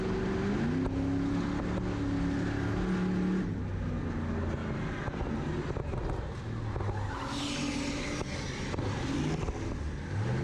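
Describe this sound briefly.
A race car's engine heard from inside its own cabin.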